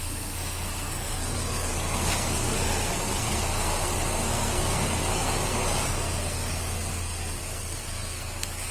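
Nissan Terrano's 2.4-litre four-cylinder petrol engine idling steadily on its newly fitted replacement carburetor.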